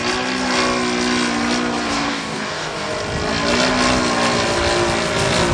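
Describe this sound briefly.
Engine and propeller of a large radio-controlled aerobatic model plane in flight, its pitch rising and falling as the throttle changes through the manoeuvres.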